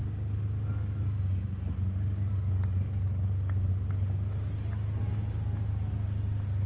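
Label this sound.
engine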